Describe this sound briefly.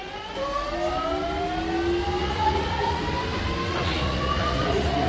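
Kintetsu 1420 series electric train pulling away from a stop.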